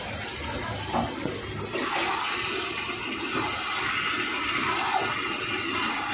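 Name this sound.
frying food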